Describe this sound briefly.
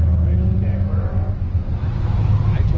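Chevrolet Camaro autocross car's engine idling with a steady low hum that swells and shifts a few times.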